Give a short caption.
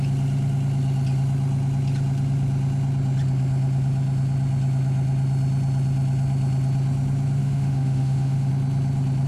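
Turbocharged Buick Grand National V6 idling steadily.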